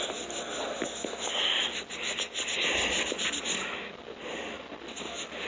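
A disinfecting wipe being rubbed on a doll's chin, a scratchy rubbing in quick repeated strokes with a few small knocks of handling, growing quieter about four seconds in.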